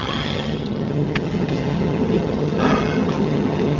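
Pickup truck's engine idling, heard from inside the cab, with a man breathing out heavily about three seconds in.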